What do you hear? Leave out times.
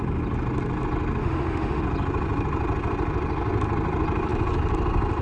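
Low-displacement motorcycle engine running steadily under way, heard from the rider's seat.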